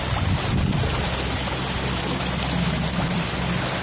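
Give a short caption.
Shallow stream trickling steadily over stones.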